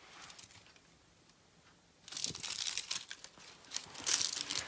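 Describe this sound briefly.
A cat toy's crinkly strip rustling and crinkling in irregular bursts as a kitten bats, bites and kicks it.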